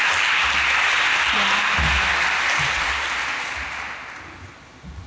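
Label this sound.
audience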